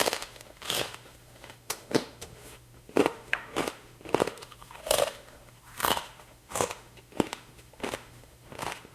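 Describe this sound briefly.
Crispy baked pork belly skin crunching between the teeth, close to the microphone.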